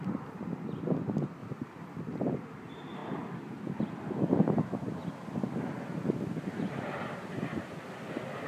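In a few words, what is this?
vehicle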